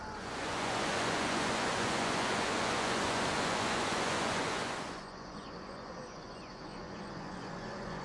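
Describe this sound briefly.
A river in flood, its fast muddy water rushing past buildings: a loud, steady rush of water.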